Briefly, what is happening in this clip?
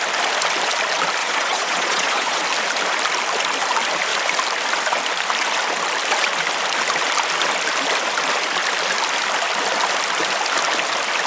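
An even, unbroken rush of running water, a steady hiss with fine crackles through it.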